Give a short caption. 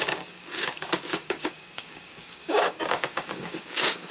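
Scissors cutting along the packing tape on a cardboard box: an irregular run of crackling, tearing and scraping against the cardboard.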